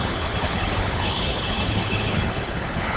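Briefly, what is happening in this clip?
Steady rumble of city vehicle traffic, with thin high squealing tones that come and go.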